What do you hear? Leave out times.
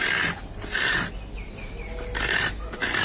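Coconut half scraped by hand against the serrated blade of a kuruni coconut grater, shredding the white flesh.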